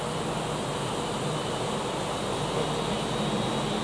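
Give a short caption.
Virgin Class 390 Pendolino electric train moving slowly alongside the platform: a steady hum and whine from its underfloor electrical equipment over a constant rushing noise.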